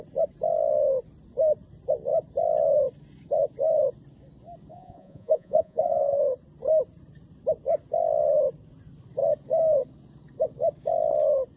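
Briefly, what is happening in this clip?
Spotted dove cooing over and over: low coos in quick runs of a few notes, with short pauses between runs. It is a decoy dove calling to draw wild doves down to the ground.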